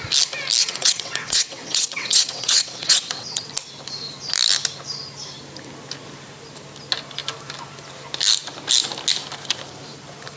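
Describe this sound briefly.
Hand ratchet clicking in several short runs, with light metallic clinks of the socket, as a connecting-rod cap bolt is snugged down gently, not yet to final torque.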